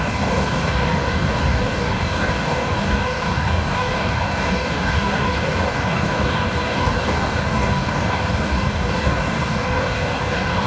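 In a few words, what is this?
freight train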